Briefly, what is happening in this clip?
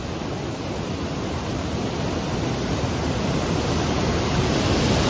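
Floodwater rushing and churning in a strong torrent.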